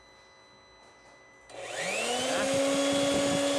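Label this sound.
electric motor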